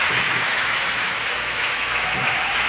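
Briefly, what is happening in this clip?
Audience applauding: a steady patter of clapping that slowly fades.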